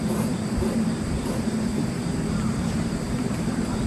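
Steady outdoor ambience: insects trilling continuously at a high pitch over a low, even hum.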